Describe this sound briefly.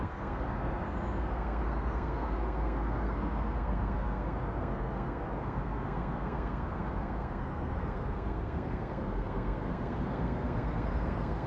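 Airbus A380 airliner on approach to land, passing nearly overhead, its four jet engines heard as a steady low rumble of jet noise.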